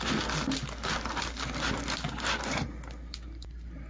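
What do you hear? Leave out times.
Cardboard box and plastic packaging being handled: irregular rustling and crinkling as the box is opened and the tray of plastic-bagged parts comes out.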